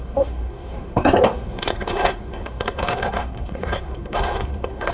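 Black pepper being dispensed over a plate of raw chicken pieces: a quick run of short strokes, about two or three a second, starting about a second in.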